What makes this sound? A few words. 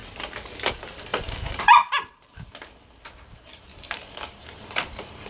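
dog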